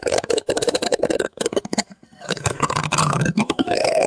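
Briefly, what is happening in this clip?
A plastic spoon rubbed and scraped against the textured face of a star projector, making a dense, rapid, creaky clicking rasp. It comes in bursts.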